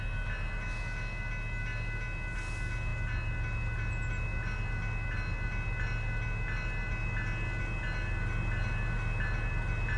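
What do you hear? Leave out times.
Grade-crossing warning bell ringing in a steady repeated beat, over the low rumble of an approaching diesel locomotive that grows slowly louder.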